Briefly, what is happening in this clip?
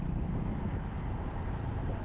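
Motorbike ride through city traffic: a steady rumble of engine, road and passing traffic.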